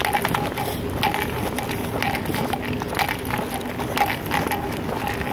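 Footsteps on a concrete sidewalk during a walk, a sharp step about once a second over a steady background hiss.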